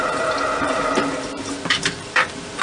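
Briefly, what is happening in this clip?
Kitchen tap running into the sink in three long stretches while dishes are rinsed. Short clinks and knocks of dishes and pots being handled and stacked into a dishwasher rack come in between and over the running water.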